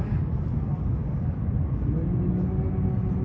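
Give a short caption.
Steady low rumble of an aircraft in flight, heard from inside the cabin.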